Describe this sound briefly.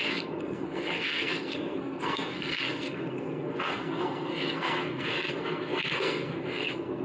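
A grooming brush raking through a Chow Chow's thick coat.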